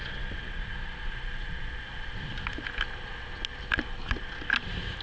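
Several sharp clicks of a fingertip tapping the HTC Sensation XE's touchscreen, from about two and a half seconds in, the loudest near four and near five seconds, over a steady background hiss with a faint whine.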